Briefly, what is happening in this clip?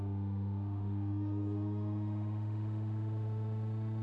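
Toyota Mark II JZX100's turbocharged 1JZ-GTE VVT-i inline-six, with a muffler delete, running on a chassis dyno.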